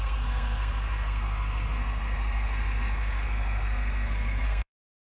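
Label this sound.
engine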